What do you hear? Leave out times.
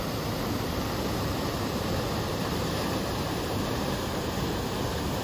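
Steady rushing water, full and loud, in three stretches that change abruptly one to the next.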